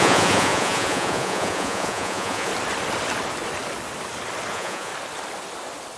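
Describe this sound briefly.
Ocean surf: waves breaking and washing up a beach in slow swells.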